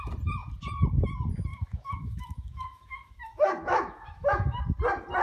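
Kuvasz puppy giving short, high, falling whimpering yips, about three a second. From about three and a half seconds in it breaks into a few louder barks in quick succession.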